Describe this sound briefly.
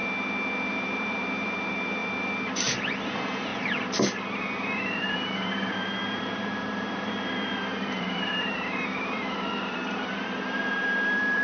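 Pen plotter's stepper motors whining as the machine moves its pen.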